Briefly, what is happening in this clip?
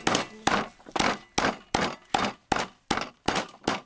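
Wooden pestle pounding a bundle of lemongrass stalks on a wooden chopping block, bruising them.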